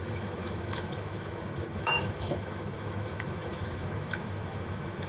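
Water poured from a steel vessel into a kadhai of potato curry, then the curry stirred in the pan. About two seconds in there is a single sharp clink.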